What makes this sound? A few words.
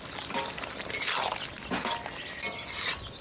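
ladle stirring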